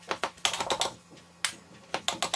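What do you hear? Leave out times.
Knife blade cutting through the stacked thin layers of raw baklava dough in a round metal tray, three runs of quick crisp clicks and scrapes, under a faint steady hum.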